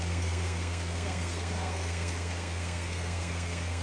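Rain falling steadily, an even hiss, over a steady low hum.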